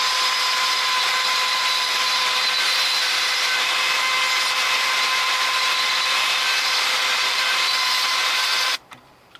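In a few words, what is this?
wood working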